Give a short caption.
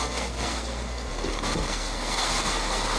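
Plastic wrapping rustling and crinkling as it is pulled and handled around a boxed wheel, with a few light knocks.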